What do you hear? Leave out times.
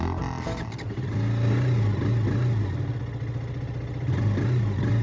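KTM motorcycle engine running, its pitch rising and falling a little with the throttle.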